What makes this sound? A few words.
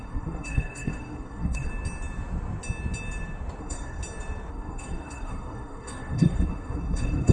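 crossing bell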